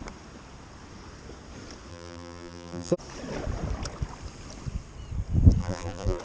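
Kayak paddle strokes in the sea: splashes and dull thumps as the blades dip and pull, starting about three seconds in, over light wind noise on the microphone.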